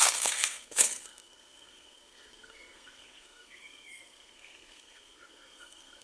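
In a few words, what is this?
leaf litter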